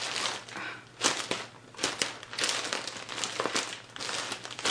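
Large black plastic poly mailer crinkling and rustling irregularly as it is handled and packed.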